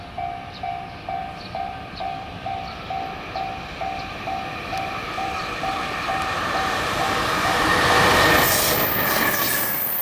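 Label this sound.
freight train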